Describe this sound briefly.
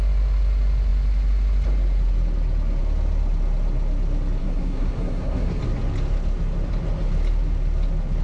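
Lada Niva's engine running.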